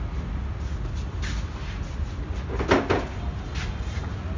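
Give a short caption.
Hand tools clicking and clanking on the exposed camshaft sprockets and timing chain of a BMW M62 V8 with the engine stopped, while the cam timing is checked.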